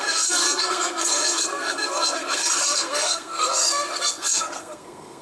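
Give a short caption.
Flock of greylag geese honking, many calls overlapping densely.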